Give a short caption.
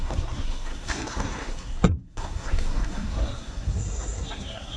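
Kayak paddle strokes dipping and splashing in the water, over a steady low rumble of wind on the bow-mounted action camera's microphone.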